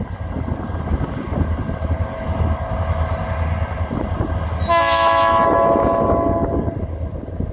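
Approaching coal train's diesel locomotives with a steady low engine rumble. About four and a half seconds in, the lead locomotive sounds its horn: one loud blast, a chord of several notes lasting under two seconds.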